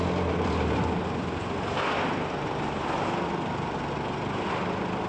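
A fishing boat's engine running steadily under way, a low hum with rushing noise over it. It starts suddenly just after the beginning, and the noise swells briefly about one and a half seconds in.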